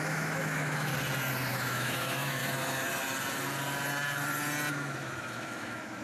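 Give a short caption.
Racing kart engines lapping a circuit, the engine note rising and falling in pitch as karts pass.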